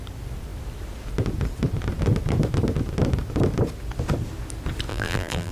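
Close-up handling sounds of a stiff paper fact card being picked up and held: soft rustling with a quick run of small taps and scratches, starting about one and a half seconds in.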